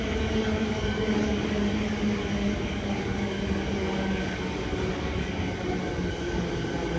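Electric suburban train running: a steady rumble with a low hum that drops slightly in pitch about three seconds in.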